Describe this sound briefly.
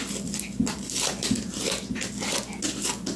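Sticky homemade butter slime being kneaded and pulled apart by hand, giving a quick, irregular run of small sticky clicks and pops.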